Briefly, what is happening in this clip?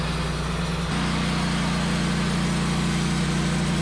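Wood-Mizer LT15 portable bandsaw mill running on its gasoline engine while the band blade saws a pine cant into boards. The steady engine note steps up and down several times as the load on the blade changes.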